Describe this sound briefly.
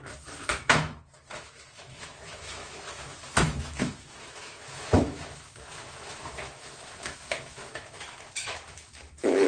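Plastic and cardboard toy packaging being handled and pulled apart: steady rustling and crinkling with frequent sharp clicks and knocks as a toy car is worked free.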